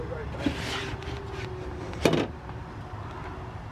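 A paper folder being slid out of a plastic brochure box, rustling about a second in, with a single sharp knock just past halfway. A faint steady hum sits underneath.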